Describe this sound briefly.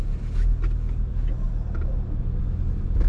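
Toyota HiAce van pulling away and driving slowly, a steady low rumble of engine and tyres heard from inside the cabin, with a few faint clicks.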